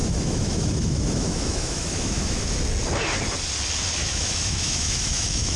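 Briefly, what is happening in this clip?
Wind buffeting a pole-mounted action camera's microphone at downhill speed, over the steady hiss of longboard urethane wheels (Orangatang) rolling through water on wet asphalt.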